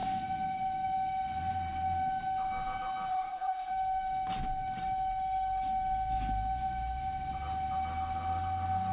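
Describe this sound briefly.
Fire truck's siren holding one steady, unbroken tone, heard from inside the cab while the truck drives. Short pulsing bursts of a higher warning tone break in several times, and the truck's engine revs up underneath as it gathers speed.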